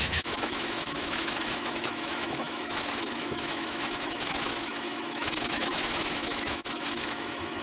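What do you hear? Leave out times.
Rag rubbing along a stained wooden rifle stock in repeated wiping strokes, taking off the excess wood stain.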